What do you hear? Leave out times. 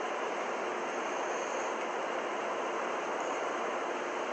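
Steady, unbroken rushing noise that holds at one level throughout.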